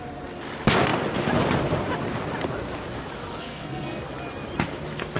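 Aerial fireworks. One loud bang about a second in trails off over a second or so with a few smaller cracks, and two more sharp pops come near the end.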